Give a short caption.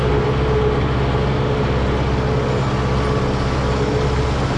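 Diesel engine of a farm tractor or truck running steadily at constant speed.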